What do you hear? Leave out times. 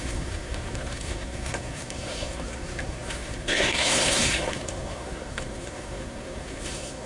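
Bamboo poles being handled and set into a frame.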